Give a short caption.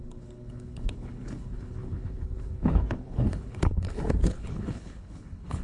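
The Aprilia Tuono V4 1100 Factory's V4 engine holds a steady low note.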